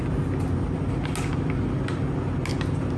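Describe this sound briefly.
Scattered light clicks and taps of kitchen items and a plastic package being handled on a countertop.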